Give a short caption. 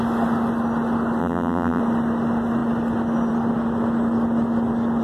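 An engine running steadily, a constant low hum over an even rushing noise.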